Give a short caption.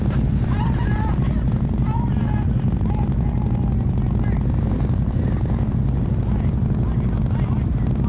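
ATV engine idling steadily, a low even drone, with distant voices talking over it.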